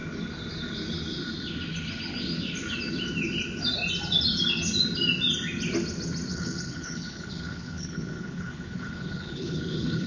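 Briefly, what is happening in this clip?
A songbird singing in three bouts of varied phrases of rapidly repeated high notes, over a steady low background rumble and a faint constant high whine.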